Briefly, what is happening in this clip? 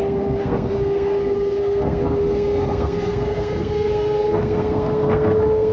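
Traction motors of an old Indian Railways suburban EMU train whining while running, the whine slowly rising in pitch as the train gathers speed. Underneath is the rumble and wind noise of the moving coach, with a few sharp clacks from the wheels on the track.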